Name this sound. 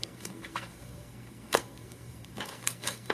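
slime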